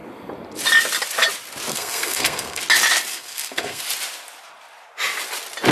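Fireworks crackling in a dense sputter: a long spell from about a second in, then a shorter one near the end that cuts off abruptly.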